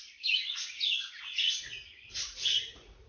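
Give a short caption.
Pet budgerigars chirping and warbling in quick runs of short, high calls, broken by a few brief pauses.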